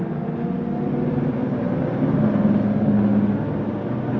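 Ferrari 599XX's V12 engine running at low, steady revs as the car rolls slowly down the pit lane, its note growing a little stronger partway through.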